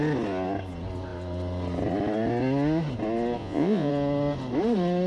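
Two-stroke engine of a Derbi dirt bike with an 80cc Airsal kit, revving hard while the rider holds a wheelie. The revs sag at first and climb again, then there are two quick rev blips about a second apart near the end.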